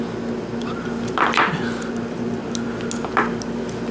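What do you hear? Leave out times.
Small clicks and rustles of hands untwisting the copper wire pairs of a Cat5e cable with a slipped-off piece of cable jacket.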